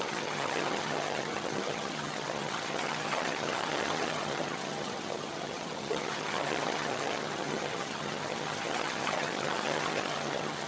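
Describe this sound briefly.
Champagne bubbles fizzing over gentle ocean waves lapping.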